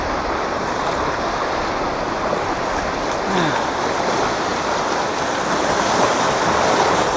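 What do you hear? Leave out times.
Choppy river rapids rushing and splashing around a kayak hull as a steady wash of water noise, with wind buffeting the microphone.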